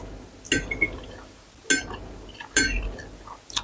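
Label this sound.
cutlery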